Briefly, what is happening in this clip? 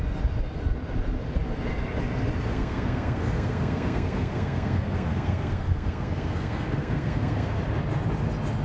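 Double-stack intermodal container train passing close by: its loaded well cars rolling past, a loud, steady rumble of steel wheels on the rails.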